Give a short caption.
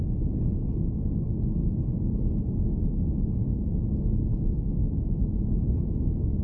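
Airbus A330-300's jet engines spooling up to takeoff thrust, heard from inside the cabin.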